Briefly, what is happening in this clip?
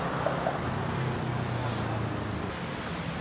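Steady outdoor noise at a beach.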